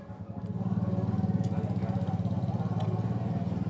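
A small engine running steadily close by, growing louder about a second in and then holding.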